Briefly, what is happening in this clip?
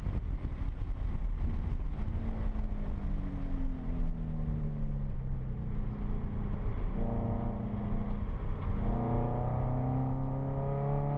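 2013 Subaru BRZ's flat-four engine, with catted unequal-length headers and a resonated aftermarket exhaust, heard from inside the cabin under hard track driving.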